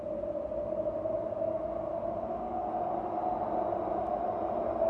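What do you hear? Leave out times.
A steady, droning soundtrack tone that wavers slowly up and down in pitch.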